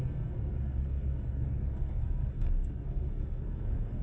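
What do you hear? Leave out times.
Steady low rumble of a car driving, its road and engine noise heard from inside the cabin.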